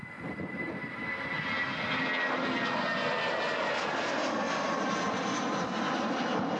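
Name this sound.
jet engine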